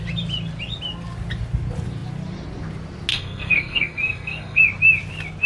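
Male yellow-vented bulbul singing: a short run of bubbly chirps near the start, then after a sharp click about three seconds in, a longer run of loud, evenly repeated chirps at about four a second.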